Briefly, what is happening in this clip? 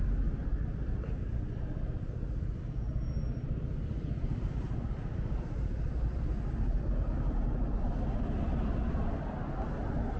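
Steady low rumble of moving vehicles, with no single sharp event standing out.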